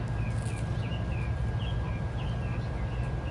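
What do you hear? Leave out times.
Small birds chirping again and again in the background, many short chirps, over a steady low hum.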